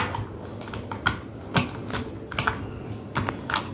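Hard plastic building bricks and gear pieces clicking and knocking as they are handled and pressed together: a string of faint, irregular light clicks.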